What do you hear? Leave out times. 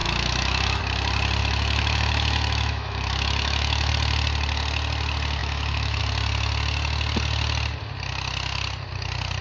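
Farm tractor engine running steadily as it pulls a cultivator through the soil.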